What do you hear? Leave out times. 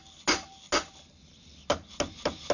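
Hammer striking a steel punch to drive the groove pin out of a stand mixer's planetary and center shaft.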